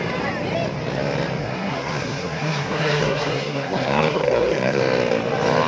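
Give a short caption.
Several motocross dirt bikes racing around a dirt circuit, their engines overlapping and rising and falling in pitch as riders open and close the throttle, with voices mixed in.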